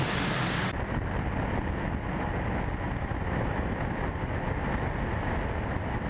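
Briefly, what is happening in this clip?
V8 race cars, a C6 Corvette Z06 and a Cadillac CTS-V, at full throttle in a roll race, their engine notes climbing in pitch as they pull through the gears.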